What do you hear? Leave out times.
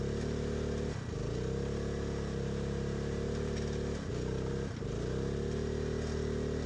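Engine of a custom Craftsman riding mud mower running steadily.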